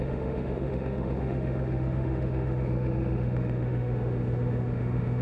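2012 Ram 1500 pickup with its muffler deleted, idling steadily after a cold start, its exhaust note echoing off concrete walls.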